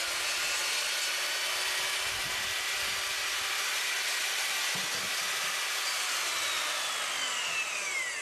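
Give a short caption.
Skil TS6307-00 10-inch jobsite table saw ripping a long sheet of 3/4-inch MDF, the motor and blade running at a steady pitch under the cut.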